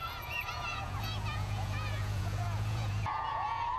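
Police motorcycle engine running close by with a steady low hum under a crowd of children cheering and shouting. The engine hum starts about a second in and cuts off abruptly near the end.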